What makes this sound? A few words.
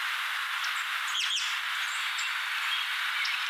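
woodpecker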